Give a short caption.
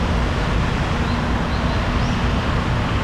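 Outdoor ambience: a steady low background rumble with small birds chirping now and then in short high notes.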